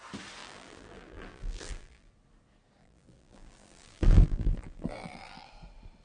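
A sealed cardboard case of trading-card boxes being handled on a table: cardboard rubbing and scraping, then one heavy thud about four seconds in as the case is turned over and set down, followed by lighter scraping.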